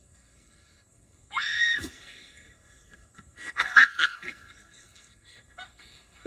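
A short, high-pitched cry that rises in pitch about one and a half seconds in, then a cluster of sharp shrieks and knocks around four seconds in, and a single thump near the end.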